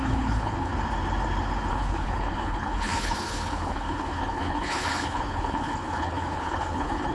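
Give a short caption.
DB Class 612 diesel multiple unit running slowly and drawing to a stop, its diesel engines humming steadily.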